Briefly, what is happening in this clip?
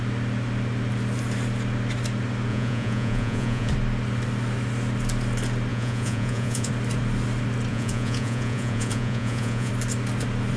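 Trading cards being handled and sorted.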